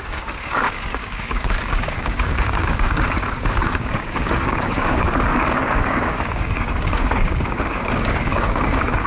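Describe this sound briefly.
Downhill mountain bike rolling fast down a rocky dirt trail: knobby tyres crunching over gravel and stones, with constant clatter and knocks from the bike over the bumps. Wind rumbles on the helmet-camera microphone underneath.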